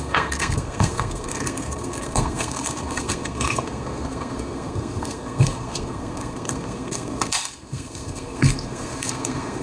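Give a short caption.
Scattered clicks and light taps of hand work: plastic opening picks and the cracked iPad 6 digitizer glass being pried, handled and set down on a silicone repair mat.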